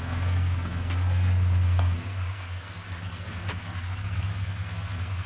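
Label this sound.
SUV engine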